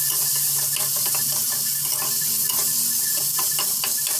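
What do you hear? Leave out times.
Chopped tomatoes and fried onions sizzling in hot oil in an aluminium pressure cooker pot, with a metal spatula scraping and clicking against the pot as they are stirred.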